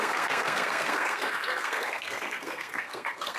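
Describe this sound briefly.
Audience applauding.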